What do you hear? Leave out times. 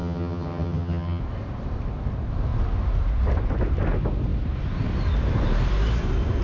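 Urban street ambience picked up by a walking handheld camera: a steady low rumble dominates.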